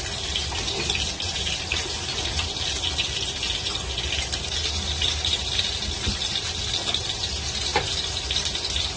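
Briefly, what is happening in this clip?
Pork frying in hot oil in a pan: a steady sizzle throughout, with a few faint knocks of handling on a plastic cutting board.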